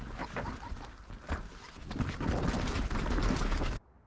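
Mountain bike riding down a rooty chute: tyres rumbling and knocking over roots and the bike rattling, louder and denser in the last second and a half, then cut off abruptly a little after three and a half seconds in.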